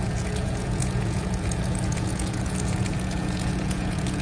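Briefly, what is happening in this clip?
A steady low hum with a fainter tone above it over a faint hiss, with a few faint clicks.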